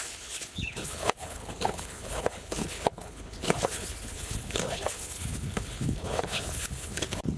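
Kitchen knife chopping green chillies on a plastic cutting board: sharp irregular taps, roughly two a second.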